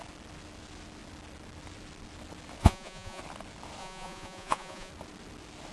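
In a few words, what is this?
shovel impact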